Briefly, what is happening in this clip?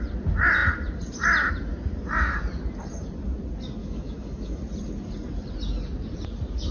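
Forest bird ambience: a large bird gives loud calls, singly and in runs of five, over fainter high chirping of smaller birds and a steady low rumble.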